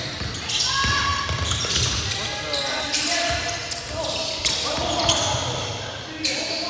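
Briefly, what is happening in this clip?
Basketball being dribbled and bounced on a hardwood gym floor during play, amid voices talking and calling out in a large gymnasium.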